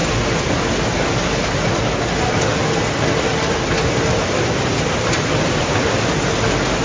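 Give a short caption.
Steady running noise of factory machinery along a conveyor packing line: an even rush with a faint steady hum and a few faint clicks.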